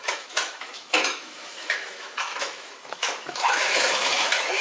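Dishes and kitchen utensils clinking and knocking on a counter, a string of separate sharp clacks. About three and a half seconds in, a steady rushing noise starts and runs until near the end.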